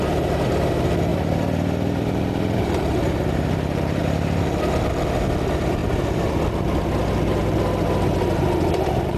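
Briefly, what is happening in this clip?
Harley-Davidson Sportster's air-cooled V-twin engine running under way, heard from the rider's seat.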